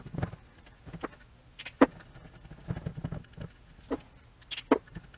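Two short hisses of DeoxIT aerosol contact cleaner sprayed into the bass level potentiometer of a subwoofer amplifier board, about one and a half and four and a half seconds in, among scattered clicks and scratchy handling sounds. The pot is being cleaned because it is suspected of causing a low rumble and crackle.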